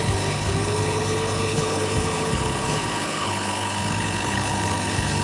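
CNC stone router's spindle milling a stone slab under water coolant spray: a steady machine running sound with a mid-pitched tone that wavers slightly.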